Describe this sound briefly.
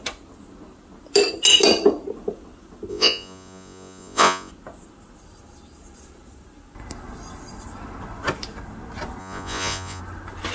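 Metal spoon clinking and scraping against the inside of a glass sauce jar, a long run of separate sharp clinks.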